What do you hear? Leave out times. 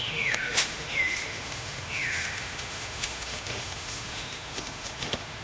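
Long-tailed macaques calling.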